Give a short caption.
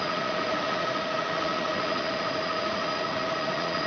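Helicopter in flight heard from inside the cabin: a steady engine and rotor noise with a constant high whine, unchanging throughout.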